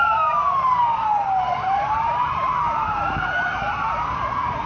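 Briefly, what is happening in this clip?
Several wailing sirens from passing fire trucks and a police car, their slow rising and falling tones overlapping and crossing.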